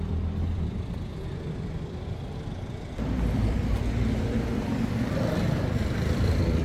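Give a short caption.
City street traffic.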